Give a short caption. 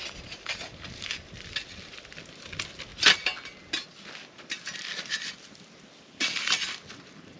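Wood being knocked, scraped and shifted in a stone campfire ring as burning logs and embers are poked and rearranged: irregular clacks and crunches.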